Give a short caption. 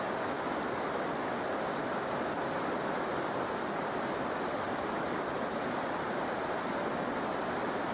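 Fast, shallow mountain river rushing over rocks and boulders. The white water makes a loud, steady noise with no let-up.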